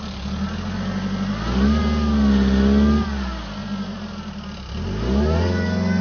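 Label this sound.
car engine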